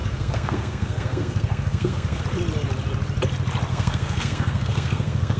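A small engine running steadily, with a fast, even pulse.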